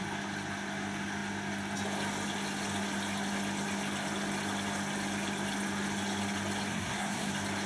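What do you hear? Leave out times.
Beko WTB741R2A washing machine draining, its drain pump giving a steady low hum as the drum turns the wet load.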